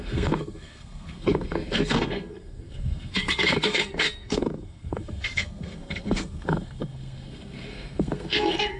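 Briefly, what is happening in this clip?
Tools and metal parts clanking, knocking and scraping in an irregular series of sharp strikes, during hands-on mechanical work on the truck.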